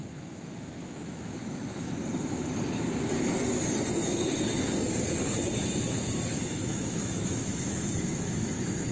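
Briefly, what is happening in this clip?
A ČSD class 555.0 steam locomotive, 555.0153, runs past hauling vintage passenger carriages.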